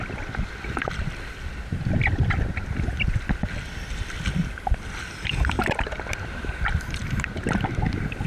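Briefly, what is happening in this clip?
Shallow surf sloshing and splashing around a camera at the water's surface, with frequent irregular sharp splashes as the water breaks over it. A faint steady high tone runs underneath.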